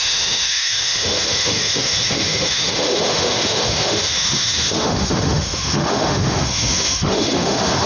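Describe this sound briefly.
Zipline trolley pulleys running down a steel cable: a whine that rises in pitch as the rider picks up speed, under loud wind rushing over the microphone.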